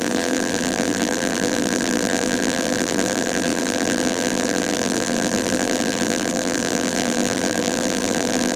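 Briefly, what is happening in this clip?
FDB Maschinen Turner 250x550 bench lathe running at 620 rpm under longitudinal power feed, its cutter taking a steady pass of about a millimetre per side along a metal workpiece. Motor and gearing give a steady whine of several tones over the hiss of the cut.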